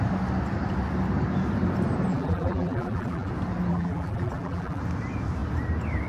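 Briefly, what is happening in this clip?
Road traffic: a steady rush of vehicle noise that slowly fades.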